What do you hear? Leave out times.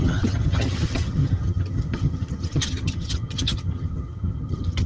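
Handling and rummaging noises: irregular rustling, scraping and knocking of things being moved about.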